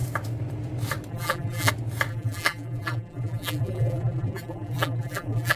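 Kitchen knife slicing a red onion on a wooden cutting board: a regular series of short taps of the blade on the board, about two to three a second.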